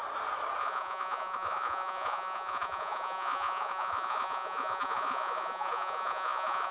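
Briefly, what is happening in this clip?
Continuous din of a large flock of laying hens clucking all at once, blending into one steady noise.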